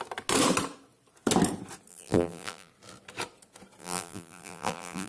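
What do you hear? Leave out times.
Plastic case of a Linksys E1000 router being pried apart with a screwdriver.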